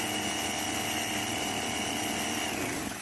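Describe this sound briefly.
Electric drill spinning a Yamaha Jog scooter's magneto flywheel at high speed, to test the ignition pickup coil's voltage at high revs. A steady high whine that has just spun up holds.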